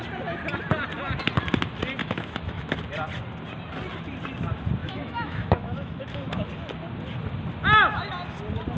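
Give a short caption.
Outdoor pickup basketball game: many short knocks and thuds from the ball and players' shoes on the hard court.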